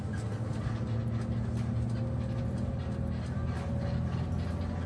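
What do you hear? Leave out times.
Steady low drone of an intercity bus's engine and tyres heard from inside the cabin while it cruises on the highway.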